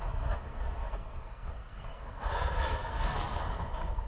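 Wind buffeting the microphone with a fluctuating low rumble. For over a second near the end it is joined by a louder rush of hiss.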